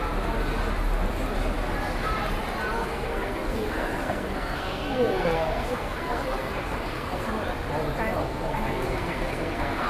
in the MRT Station, Sony PCM D50 + Soundman OKM II
Datong District, Taipei City, Taiwan